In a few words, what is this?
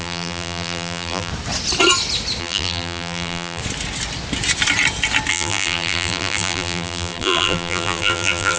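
pouring water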